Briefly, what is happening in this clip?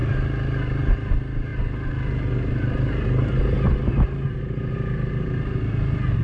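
ATV engine running steadily on a trail ride, its pitch shifting a little with the throttle, with sharp knocks and rattles now and then from the machine going over bumps.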